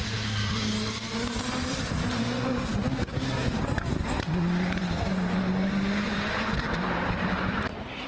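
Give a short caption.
Lancia Delta hillclimb car's 2.0 turbo engine running hard as it races by.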